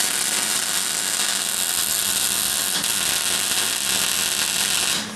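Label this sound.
MIG welder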